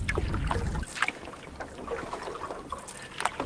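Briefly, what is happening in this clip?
Canoe paddling: a wooden paddle dipping and pulling through the water, with scattered drips and small splashes.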